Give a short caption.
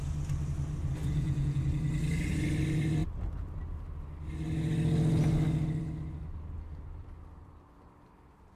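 Car engine running hard.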